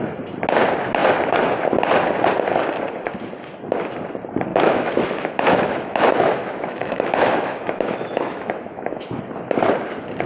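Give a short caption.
Fireworks going off all around: many sharp bangs of bursting shells, irregular and often several in quick succession, over a continuous noisy crackle.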